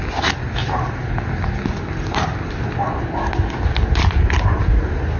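Foil ration pouch crinkling in the hands and being torn open along its top, with a few separate sharp crackles and rips.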